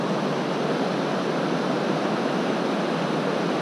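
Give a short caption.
River water rushing steadily over rock ledges and small rapids.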